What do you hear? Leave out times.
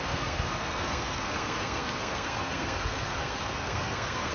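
Steady rain falling.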